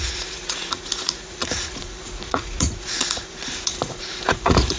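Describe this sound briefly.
Irregular metal clicks and taps of a wrench working loose the banjo bolts on the hard oil line of a Yamaha YZ250F engine.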